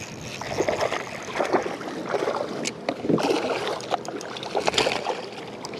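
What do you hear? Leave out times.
Irregular splashing of a hooked fish thrashing at the surface beside a kayak as it is brought in and landed with a net.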